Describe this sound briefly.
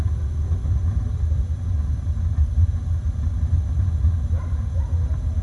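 Snowstorm wind with a steady low rumble, and wolves howling: several long howls that glide up and down.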